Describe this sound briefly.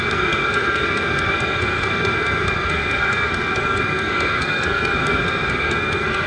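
Vevor diesel air heater running steadily. The blower fan gives an even whine made of several steady tones, over a low rumble.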